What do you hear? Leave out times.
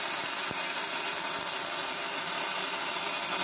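Harbor Freight Titanium 170 wire-feed welder laying one long continuous bead.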